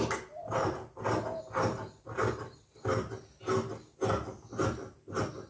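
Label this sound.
scissors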